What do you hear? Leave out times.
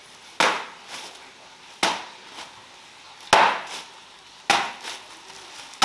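A plastic bag of ice cubes slammed down on a tiled floor to break up the frozen lump.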